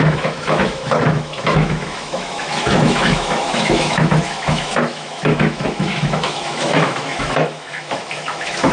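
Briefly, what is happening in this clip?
Bath tap running steadily with water splashing over a vacuum cleaner part being washed, and repeated knocks and clatter of plastic as the part is handled in the tub.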